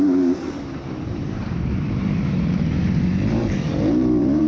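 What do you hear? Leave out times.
2012 Kawasaki KX250F's four-stroke single-cylinder engine revving hard from on board, its pitch climbing and falling again and again as it shifts through the gears.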